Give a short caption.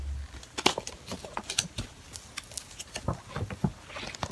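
Glossy paper crinkling and rustling as a folded album poster is handled and opened out, with many irregular sharp crackles and taps.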